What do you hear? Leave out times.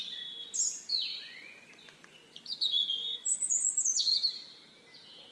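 Small songbirds chirping and singing.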